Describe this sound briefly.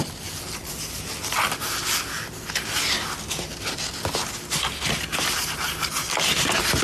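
Paper pages and a kraft-paper cover of a handmade junk journal being turned and handled: faint, irregular rustling and crinkling with soft page flaps and small taps. A few louder rustles stand out along the way.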